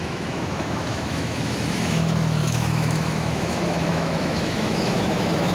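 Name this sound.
aircraft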